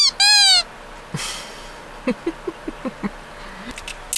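A Maltese dog whining twice, a short high whine and then a longer one falling in pitch, begging for food it has just been refused. A sharp click comes near the end.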